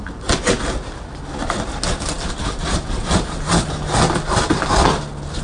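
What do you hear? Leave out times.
A knife slicing packing tape on a cardboard shipping box and the flaps being pulled open: irregular scraping and ripping with a few sharp knocks against the box.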